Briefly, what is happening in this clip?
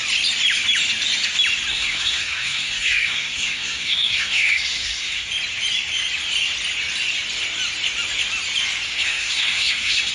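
Dense, continuous chirping of many small birds, with a few louder chirps standing out now and then.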